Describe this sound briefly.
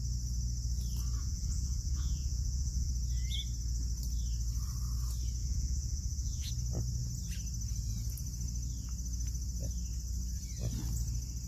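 Steady high-pitched chorus of crickets and other insects, with many short falling chirps over it and a low steady hum underneath.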